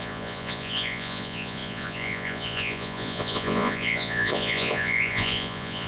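A sheet of origami paper being folded and creased by hand: soft rustling, with a few sharper crackles of the stiff folded paper past the middle.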